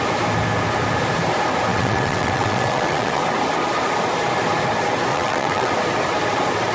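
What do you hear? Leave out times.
Pilot boat's engines running steadily while it runs alongside a cruise ship's hull, mixed with rushing water churned between the two hulls. A dense, steady rumble carries several constant whining tones on top.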